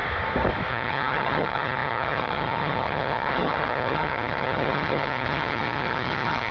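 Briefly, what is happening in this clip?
Airbus A350-900's twin Rolls-Royce Trent XWB turbofans at takeoff power during the takeoff roll: a loud, steady jet roar.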